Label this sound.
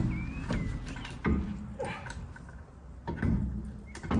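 wheel bolts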